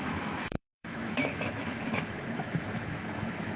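An aluminium momo steamer clinking metal on metal as its parts are set in place: one sharp ringing clink, then a lighter one, over a steady background hiss.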